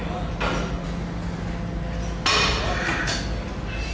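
Metal clanks from a cable machine's weight stack and bar as the load is raised and lowered. The loudest clank, with a short metallic ring, comes about two and a half seconds in, over a steady low background.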